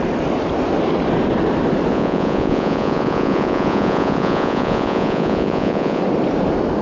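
Ocean surf washing and breaking in the shallows at a steady level, with wind buffeting the microphone.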